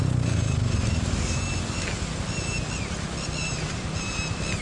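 Mahindra Scorpio SUV's engine running on an off-road track, louder at the start and then settling to a steady rumble, with wind noise. A short high chirp repeats over it every second or so.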